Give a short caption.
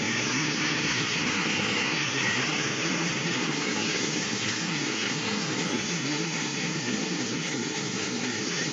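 Deutz D130-06 tractor and International 82 pull-type combine harvesting spelt: steady running of the tractor engine and the combine's threshing machinery, slowly fading as the rig pulls away.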